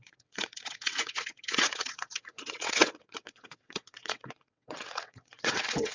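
Card-pack packaging crinkling and tearing in irregular rustling bursts, with small clicks, as a pack of trading cards is torn open by hand.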